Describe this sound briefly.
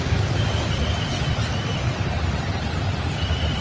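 A large tour coach's engine running low and steady as the coach creeps forward.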